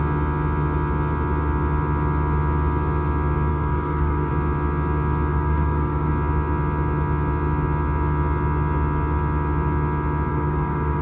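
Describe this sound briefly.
Steady airliner cabin drone inside an Airbus A321: the hum of its CFM engines and rushing air, with several steady whining tones over a deep low rumble, unchanging throughout. A few faint ticks sound over it.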